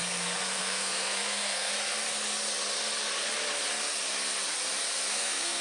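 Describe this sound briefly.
A limited pro stock pulling tractor's 640-cubic-inch turbocharged diesel, under an International MX190 hood, running flat out on a pull.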